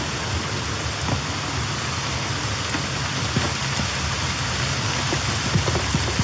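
Steady rain pattering on leaves and grass. In the last couple of seconds there are a few soft thumps: a walker's footsteps as he crosses a wooden stile into the grass.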